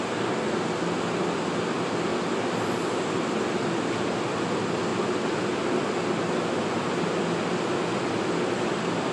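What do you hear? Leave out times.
Steady, loud rushing noise with an even hum underneath from a standing NJ Transit bilevel train at the platform, its onboard equipment running while the train waits.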